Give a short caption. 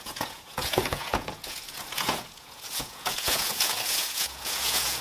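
Black plastic wrapping crinkling and cardboard rustling and scraping as a package is unpacked by hand, a continuous run of small crackles and crinkles.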